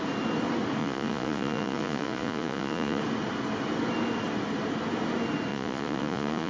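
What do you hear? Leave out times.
A heavy vehicle's engine runs steadily over street traffic noise.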